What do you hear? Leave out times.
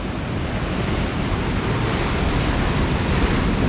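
Ocean surf washing over lava rocks in a steady rush, with wind buffeting the microphone.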